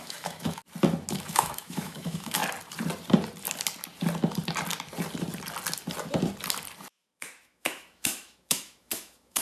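Sticky glue-and-contact-solution glitter slime being squeezed and kneaded by hand in a plastic bowl: irregular wet squelching and popping, the slime still tacky and not yet set. About six and a half seconds in it cuts out, and six short, sharp squelches follow a little under half a second apart, each stopping abruptly.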